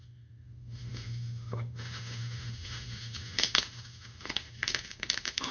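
Packaging crinkling and rustling as products are handled and lifted out of a box, with a run of sharp clicks and taps in the second half.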